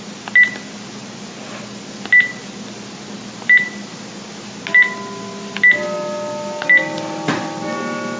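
Keypad of a Panasonic cordless phone handset being dialed: six key presses, each a click and a short high beep, spaced about one to two seconds apart. A sharper click follows near the end.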